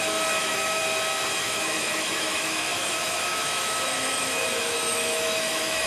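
Parked jet airliner's turbine running: a steady rushing hiss with a constant high whine that holds at one pitch throughout.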